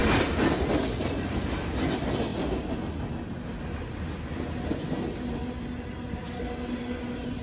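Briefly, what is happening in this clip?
Freight train cars rolling past close by, wheels clattering over the rails, with a faint steady whine underneath.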